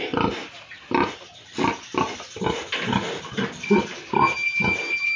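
A sow grunting in short, separate grunts, about two a second. About three and a half seconds in, the handheld pregnancy detector pressed to her belly starts a steady high beep under the grunts.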